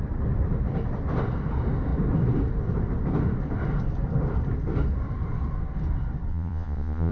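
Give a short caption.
E231 series commuter train running at speed, heard from the upper deck of its double-decker Green car.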